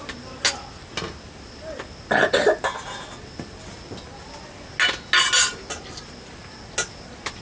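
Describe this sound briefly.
Stainless steel plates, bowls and spoons clinking and scraping now and then as rice is served and eaten.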